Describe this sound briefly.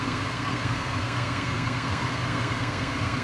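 Steady hum and airy hiss of a workshop ventilation fan running without change.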